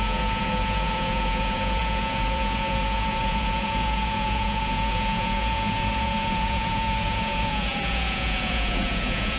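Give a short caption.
Gas turbine engine of a turbine-powered motorcycle at full throttle on a speed run: it cuts in suddenly, its whine rises in several glides as the bike accelerates, holds a steady high pitch.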